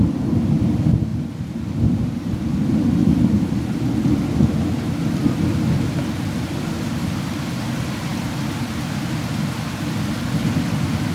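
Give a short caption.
Thunderstorm: steady rain with thunder rumbling low and continuously, swelling at times.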